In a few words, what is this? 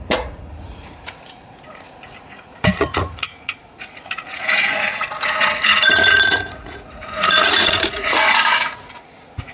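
ice cubes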